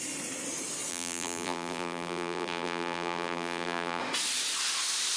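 Stockholm metro train standing at a platform, compressed air hissing from its pneumatic doors and brakes; about four seconds in a loud burst of air hiss starts and then cuts off suddenly.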